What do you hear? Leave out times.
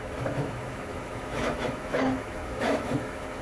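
Sheet-metal blank being turned over and slid across the notcher's table, with a few short, light scrapes and taps as it is lined up.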